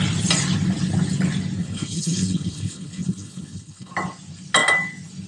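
Potato filling frying in a pan, stirred and scraped in repeated strokes over a steady low hum. Two sharp metallic clinks come about four and five seconds in.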